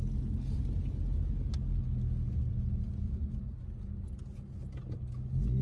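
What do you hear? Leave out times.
Car engine and tyre noise heard from inside the cabin while driving on a wet road.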